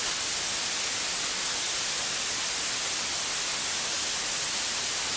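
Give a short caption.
Steady white noise: an even, unchanging hiss, brightest in the high end.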